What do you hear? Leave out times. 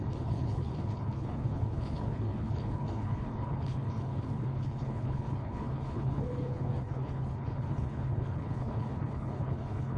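Rolls-Royce Trent XWB-97 turbofan on an Airbus A350-1000 at takeoff thrust, heard inside the cabin: a steady deep rumble with a thin steady whine above it, through liftoff and the initial climb.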